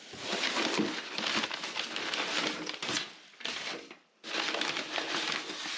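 Crumpled brown packing paper being pulled and handled inside a cardboard box, crackling and rustling in two long stretches with a short pause between them.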